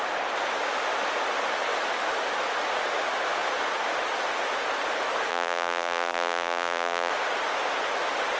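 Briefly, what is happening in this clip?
Fast-flowing river rushing steadily over rocks and small rapids, a constant even roar of water.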